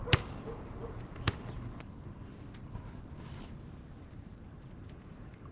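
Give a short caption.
Scattered light metallic clicks and clinks of a small object being fiddled with in the hand, over a low outdoor hum.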